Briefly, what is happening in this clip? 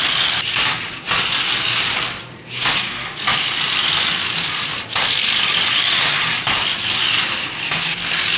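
Small battery-powered remote-control stunt car's electric motors and gears whirring as it drives over paving stones.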